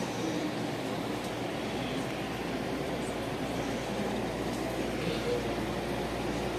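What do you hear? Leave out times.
Steady rumble of laundromat washers and dryers running.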